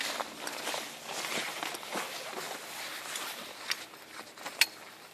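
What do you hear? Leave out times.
Canvas rain fly rustling and scraping as it is pulled over a tent cot's frame and fitted at the corners.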